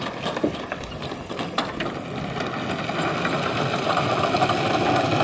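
A small motor running steadily with a rapid mechanical rattle.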